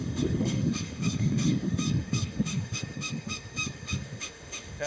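Southern lapwing giving its alarm call: a rapid run of short, sharp, high notes, about four a second, over a low rumbling noise. The person filming takes the bird's anger as a sign of a nest nearby. Near the end a louder, lower honking call starts.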